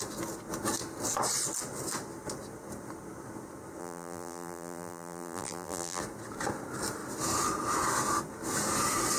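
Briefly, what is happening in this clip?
Fingers rubbing and pressing masking tape down onto a fiberglass rocket body tube, to seal its edge tight: an intermittent dry scratching with a few sharp clicks.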